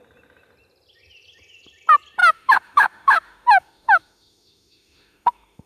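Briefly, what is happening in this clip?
Turkeys yelping.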